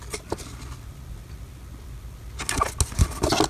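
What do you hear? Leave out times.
Scissors snipping sticker paper and stickers being peeled and pressed down.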